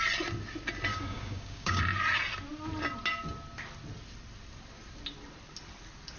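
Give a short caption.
A perforated metal ladle scraping and clinking against a wide aluminium pan, scooping fried cashews and raisins out of hot ghee, with the pan ringing after the strokes and a low sizzle beneath.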